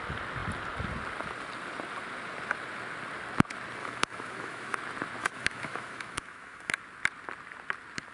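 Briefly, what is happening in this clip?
Heavy rain pouring, heard through a plastic bag covering the camera.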